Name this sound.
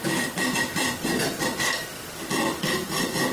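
metal file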